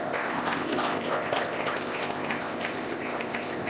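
Audience applauding steadily, with crowd voices mixed in.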